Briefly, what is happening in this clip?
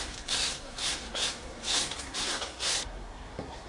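Short straw hand broom sweeping bare dirt ground.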